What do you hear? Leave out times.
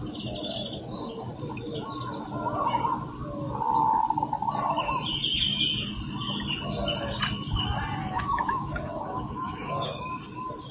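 Wild birds chirping and calling over and over, against a steady high insect trill and a low steady background noise, with a few sharp clicks along the way.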